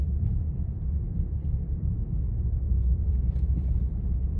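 Steady low rumble with no change through the pause.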